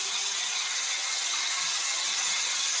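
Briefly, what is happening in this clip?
Power tool running continuously in the temple's ongoing construction work.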